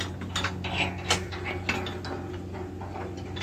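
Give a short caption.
Irregular light clicks and knocks over a steady low hum.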